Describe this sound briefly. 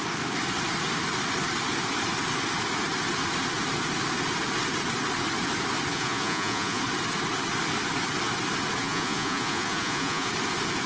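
Steady rush of shallow water pouring across and over a low weir.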